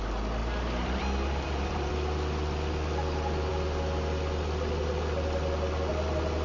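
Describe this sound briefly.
Single-engine light aircraft's piston engine and propeller, heard from inside the cockpit. It runs at low power.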